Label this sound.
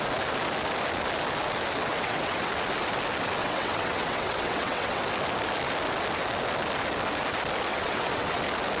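wind noise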